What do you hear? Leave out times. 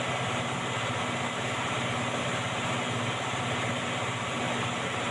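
Truck engine idling steadily, with an even, unbroken running sound and no horn blast.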